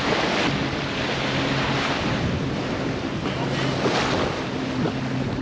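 Wind buffeting the microphone over small surf washing up on a sandy beach, with a steady low hum underneath from about half a second in.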